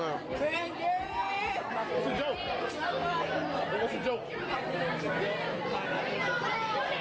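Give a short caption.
Many people talking at once in a large, echoing dining hall: a steady babble of overlapping voices with no one voice standing out.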